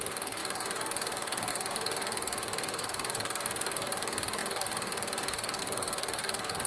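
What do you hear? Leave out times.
Elmo Sound Hi-Vision SC-18M Super 8 projector running film, a steady mechanical whir and clatter from its motor, fan and film transport, working again on newly replaced belts.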